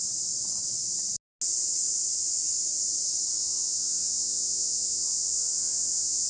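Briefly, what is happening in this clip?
Loud, steady, high-pitched drone of a daytime insect chorus.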